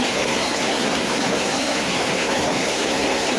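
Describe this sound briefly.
Steady rush of running water, like a stream, with a few sharp single clicks or knocks scattered through it.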